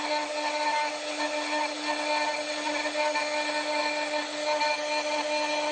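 CNC router spindle running at speed and carving a relief design into a wooden board: a steady whine with the rasp of the bit cutting wood underneath.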